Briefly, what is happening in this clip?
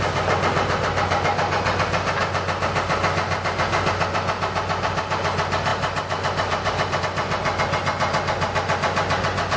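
An engine on construction machinery running steadily, with a fast, even throb and a low hum.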